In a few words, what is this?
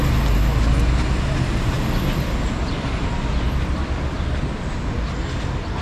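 heavy vehicle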